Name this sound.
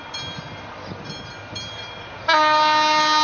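train horn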